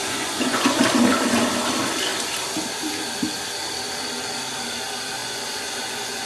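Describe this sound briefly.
One-piece toilet flushed with its side lever.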